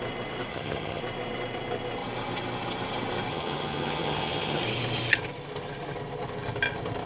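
Bench drill press running, its twist bit cutting into steel: a steady motor hum with a high whine. After a sharp click about five seconds in, the whine drops away, and a few more metallic clicks and a clank follow.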